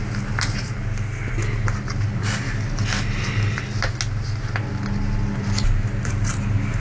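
A small square of paper being folded and creased by hand: soft rustles and scattered sharp crackles as fingers press the folds, over a steady low hum.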